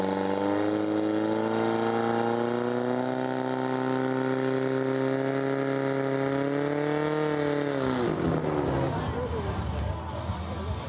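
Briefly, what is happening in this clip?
Portable fire pump's engine running hard under load.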